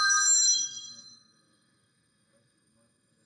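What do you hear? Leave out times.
Smartphone ringing with an incoming call.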